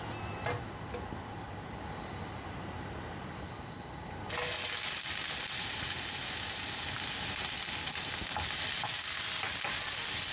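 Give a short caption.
Julienned ginger frying in hot oil in a nonstick pan.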